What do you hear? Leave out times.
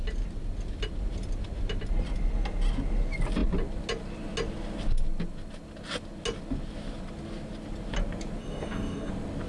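Scattered clicks, knocks and rattles inside a drag car's cabin over a low steady rumble.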